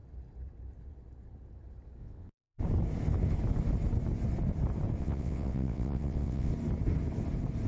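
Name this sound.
motorboat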